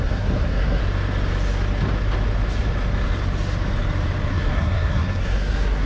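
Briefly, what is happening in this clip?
Heavy diesel dump truck's engine running, a deep steady drone.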